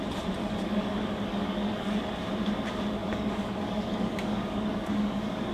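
MIG welder switched on and idling, its transformer and cooling fan humming steadily, with a few faint ticks.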